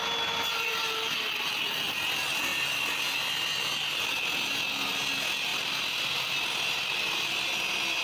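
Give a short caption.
Table saw running and ripping thin wooden strips fed through a push jig.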